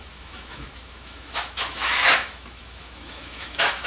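A wooden pallet-board panel being handled and lifted: a couple of light knocks, then a brief scrape about two seconds in, and another knock near the end.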